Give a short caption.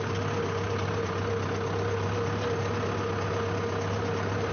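Mahindra tractor's diesel engine running steadily, heard up close from the driver's seat.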